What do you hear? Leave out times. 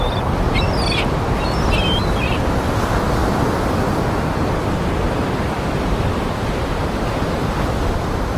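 Steady rush of waves washing against a shore.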